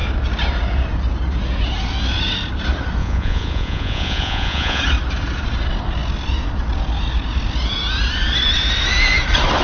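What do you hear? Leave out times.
Brushless electric motor of a Hobao Hyper 10SC 1/10 RC short-course truck whining as it drives a lap at a distance. The whine rises and falls again and again as the truck speeds up on the straights and slows for the corners.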